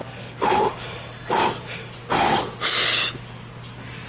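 A man breathing hard after straining through a heavy set of barbell curls: four forceful breaths in quick succession.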